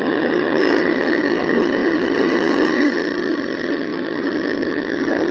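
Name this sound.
radio static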